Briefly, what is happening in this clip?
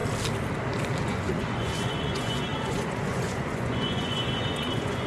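Fingers mixing rice and curry on a plate by hand, a few soft clicks over a steady background hum.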